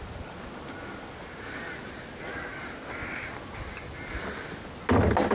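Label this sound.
crow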